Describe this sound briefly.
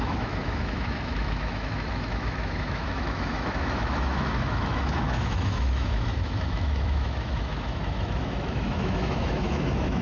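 Buses and cars passing on a busy city road: engines run with a constant low rumble.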